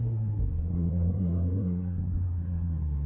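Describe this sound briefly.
Turbocharged Subaru WRX flat-four engine with a Tomei exhaust, accelerating hard.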